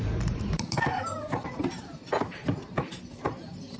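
Store background hum for under a second, then a cleaver chopping carrots on a wooden cutting board: sharp knocks, about two a second, unevenly spaced.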